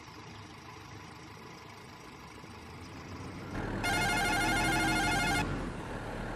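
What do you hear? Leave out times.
Truck engine running.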